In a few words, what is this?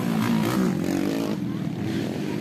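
motorcycle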